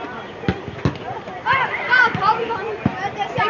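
Two sharp thuds of a football being kicked about half a second in, a third of a second apart, the second the louder, followed by children shouting and calling on the pitch.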